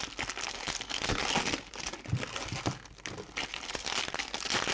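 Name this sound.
card pack wrapper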